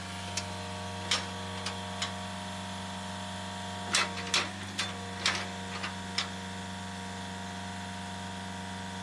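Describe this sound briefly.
Komatsu PC50MR mini excavator's diesel engine running steadily as the machine swings and works its boom, with clusters of sharp knocks at a few points.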